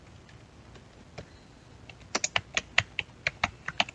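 Typing on a computer keyboard: a single keystroke a little over a second in, then a quick run of about a dozen keystrokes in the second half.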